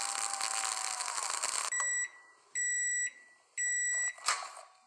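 Microwave oven running with a steady hum that stops about one and a half seconds in, then three beeps signalling the end of the heating cycle. A sharp click follows as the door is opened.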